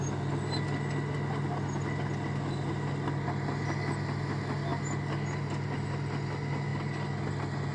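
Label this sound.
bulldozer engine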